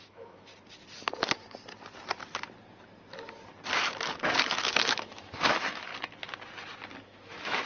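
Thin plastic packaging bags crinkling as they are handled, in irregular bursts, loudest about four to five seconds in and again near the end.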